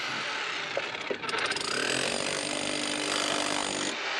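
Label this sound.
jackhammer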